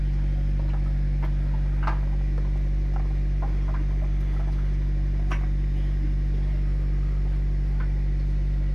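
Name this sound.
hum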